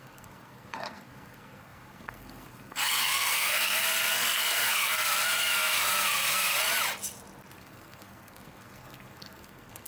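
Electric pepper mill grinding black pepper: its small motor runs for about four seconds with a wavering whine, then stops abruptly. A short click comes about half a second in.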